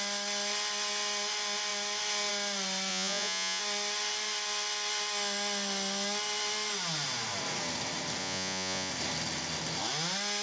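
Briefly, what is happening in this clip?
Homelite Pro 4620C 46cc chainsaw's two-stroke engine idling during carburetor adjustment.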